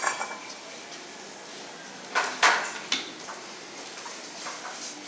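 A few light clinks and knocks of a brush and tools against ceramic paint dishes and pottery during hand painting of Talavera ware, the loudest pair about two and a half seconds in.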